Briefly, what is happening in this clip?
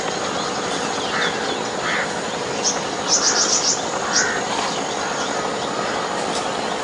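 Bird chirps and calls scattered over a steady outdoor background.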